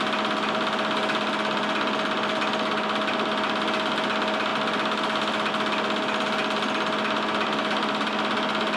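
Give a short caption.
Small film projector running, a steady mechanical whirr with a constant hum that does not change.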